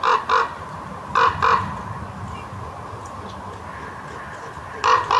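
A crow cawing faintly in three quick double caws, the first pair under half a second in, the second about one and a half seconds in, the last near the end.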